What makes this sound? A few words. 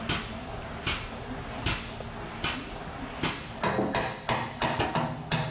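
hammer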